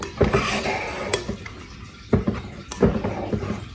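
Plastic rice paddle scooping and fluffing cooked rice in a rice cooker's non-stick inner pot, with a scraping rustle just under a second in and several light knocks of the paddle against the pot.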